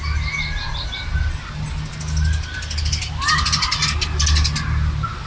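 Outdoor birds calling: a quick series of short high chirps near the start, then a harsh, raspy stuttering call around the middle, over a steady low rumble.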